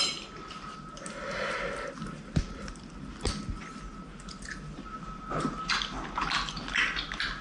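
Chopsticks clicking against a china plate and bowls during a meal, with soft eating sounds. There are a few separate sharp clicks, the loudest about three and a half seconds in, and a quicker run of small clicks near the end.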